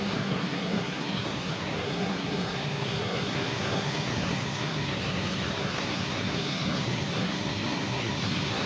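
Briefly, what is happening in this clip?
Steady rain hiss with motorcycles and cars passing on the wet road, their engines a low hum beneath the rain.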